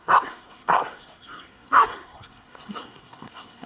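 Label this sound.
dog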